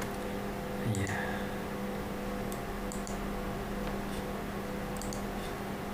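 A handful of faint computer mouse clicks, spaced a second or more apart, over a low steady hum.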